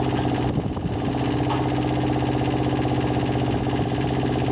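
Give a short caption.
Kubota L1501DT diesel tractor engine running, its speed rising and falling several times.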